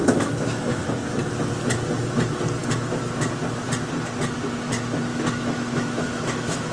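Kenmore 600 top-load washing machine: the lid shuts with a loud thump, and the machine then runs with a steady hum and a regular clicking about twice a second.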